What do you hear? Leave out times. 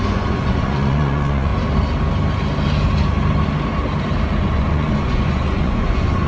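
TER AGC electric multiple unit moving through the station, with a steady low rumble and a high whine.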